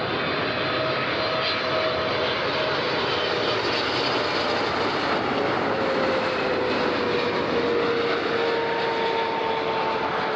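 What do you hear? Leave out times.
Twin GE90 turbofans of a Boeing 777-300ER on final approach with the gear down, passing by.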